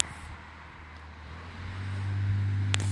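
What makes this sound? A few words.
engine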